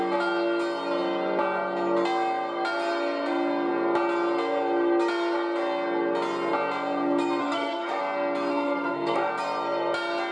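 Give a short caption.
Full peal of five swinging church bells tuned d', f', g', b' and c'', four of them cast by Rüetschi of Aarau in 1956 and one in 1834, all ringing together in a continuous overlapping stream of strokes. This is the ringing that calls people to the Sunday service.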